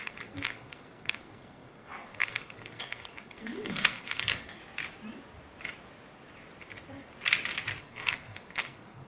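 Square-1 puzzle being turned and sliced by hand during a speedsolve: quick runs of sharp plastic clicks and clacks in several bursts, with short pauses between them.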